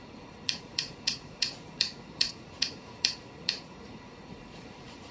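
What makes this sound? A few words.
paintbrush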